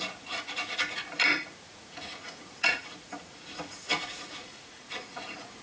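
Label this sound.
power tool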